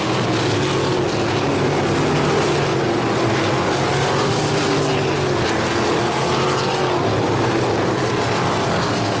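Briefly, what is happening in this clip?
Several crate sprint cars' V8 engines running together around a dirt oval. The sound is a loud, continuous drone whose pitch keeps rising and falling as the cars lap and pass.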